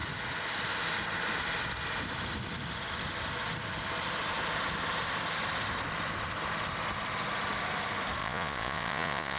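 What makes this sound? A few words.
bulldozer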